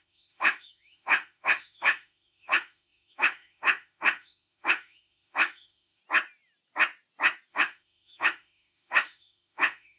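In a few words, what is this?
meerkat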